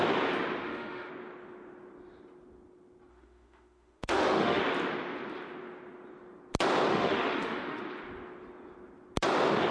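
Four rifle shots from an AR-style rifle firing 5.56 rounds, unevenly spaced: one at the start, then three more in the second half about two and a half seconds apart. Each sharp crack echoes off over a few seconds.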